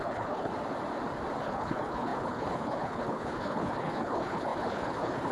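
Steady rush of shallow flowing water.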